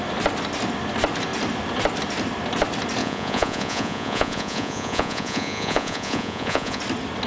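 Multi-track four-side-seal sachet packing machine running: a steady mechanical clatter from its sealing and feed mechanism, with a sharp click that repeats evenly a little more than once a second.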